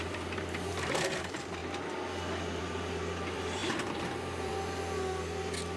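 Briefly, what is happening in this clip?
Hydraulic excavator's diesel engine running steadily under load with a steady whine, while the bucket digs and scrapes through soil and rock. Several sharp knocks of stone against the bucket.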